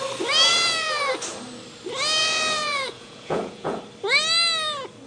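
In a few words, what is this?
kitten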